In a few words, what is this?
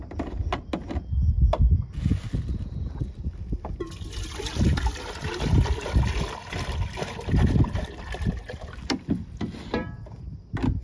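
pouring water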